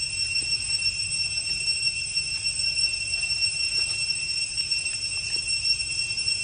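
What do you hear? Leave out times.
Cicadas droning: one steady, high-pitched tone that never lets up, over a low rumble.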